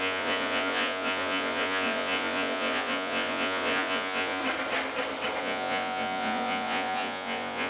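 Hobart 4346 meat mixer-grinder running with its 7.5 hp motor, the mixing paddles turning in the empty stainless hopper: a steady motor hum with a fast, even mechanical rattle. The sound eases off slightly near the end.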